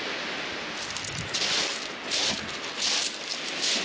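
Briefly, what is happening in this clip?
Waves breaking on a shingle beach.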